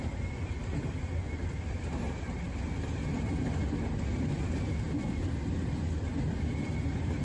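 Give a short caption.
Nankai 1000 series electric train heard from inside the driver's cab while running.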